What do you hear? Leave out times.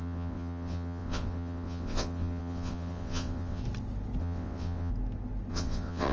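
Small metal tools and screws clicking and tapping on a workbench while a phone is taken apart with precision screwdrivers: irregular sharp clicks, a few louder than the rest, over a steady low hum.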